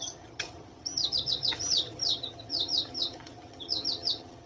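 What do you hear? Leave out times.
Domestic chicks peeping.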